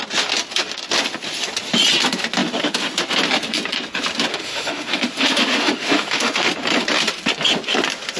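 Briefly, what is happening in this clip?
Heavy canvas tent fabric rustling and being shifted by hand, with irregular light clicks and knocks from a perforated stainless steel baffle and bolts against the stovepipe as it is fitted through the tent's chimney sleeve.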